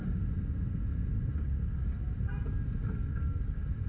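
Steady low rumble, with faint voices talking in the background about halfway through.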